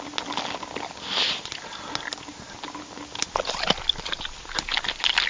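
A dog chewing and crunching water-soaked kibble from a fabric bowl, a quick run of small crunches starting about halfway through, after faint water poured into the bowl at the start.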